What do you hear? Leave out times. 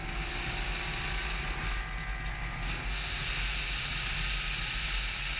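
Triton bass boat's outboard motor running at full throttle.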